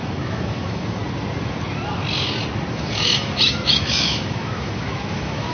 Ciutadella Park, Passeig de Picasso, Barcelona, Barcelona, Spain - Birds by the lake
Very loud colourful parakeets in the palm trees next to the lake. In the background you can hear children playing in the park, and occasionally bangs from the boats tied up in the lake.